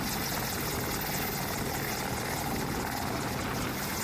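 AH-64 Apache attack helicopter in flight: the steady, rapidly pulsing noise of its rotor and twin turboshaft engines, heard from inside the cockpit.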